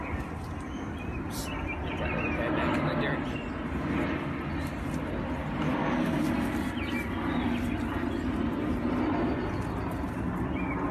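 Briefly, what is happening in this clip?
Outdoor background: faint, indistinct voices over a low, steady rumble.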